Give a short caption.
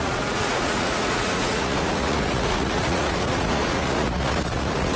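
An 80cc two-stroke shifter kart engine heard on board at racing speed. It rises in pitch again and again as it revs up through the gears, dropping briefly between rises, with wind noise on the microphone.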